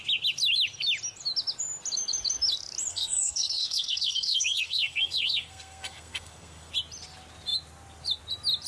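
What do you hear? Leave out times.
Small songbirds chirping and trilling in fast, high runs of notes, coming in bursts with two short lulls.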